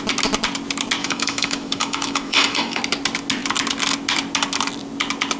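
Typing on a Zebronics Zeb Max Ninja 200 mechanical keyboard with Outemu Red linear switches: a quick, uneven run of key clacks. One louder stroke comes near the middle, and the keystrokes thin out briefly near the end.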